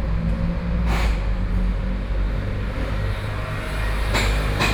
In the corner of the street, Traffic Sound, Construction site noise, Binaural recordings, Zoom H4n+ Soundman OKM II
8 February, 13:32